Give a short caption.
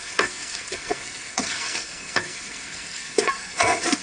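Cooking on a gas stove.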